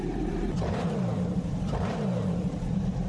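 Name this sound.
motorcycle engine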